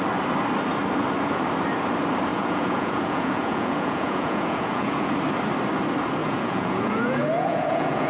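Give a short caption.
Steady traffic noise.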